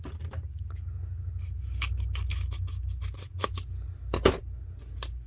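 Scissors snipping through a decal sheet in several short, irregular cuts, the loudest a little before the end.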